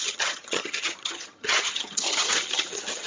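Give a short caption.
Plastic packaging crinkling and rustling in irregular bursts as hands rummage through a bag of wrapped collectibles.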